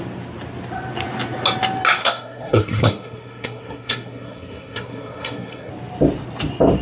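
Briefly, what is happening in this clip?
Metal spoon clinking and scraping against plates in scattered sharp clicks.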